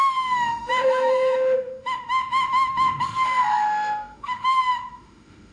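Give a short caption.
Traditional Māori wooden flutes (taonga pūoro) played as bird calls.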